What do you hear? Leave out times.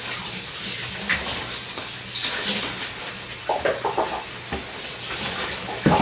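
Water running from a tap with dishes and cutlery clattering, as at a sink.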